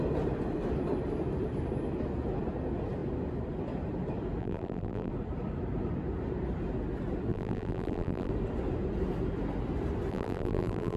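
New York City subway trains running through an underground station: a steady, loud clatter of steel wheels over the rail joints as one train moves on the next track and another approaches on the near track. A faint whine creeps in near the end.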